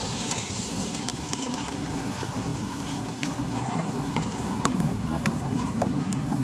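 A cow's hooves clopping irregularly on pavement as it walks, over the steady low hum of a vehicle engine running at low speed.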